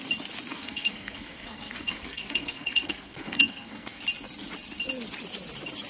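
Bicycle tyres rumbling over a rough dirt-and-gravel track, with a small bell jingling in short rings about a dozen times as the bike jolts over bumps, most of them between two and four seconds in.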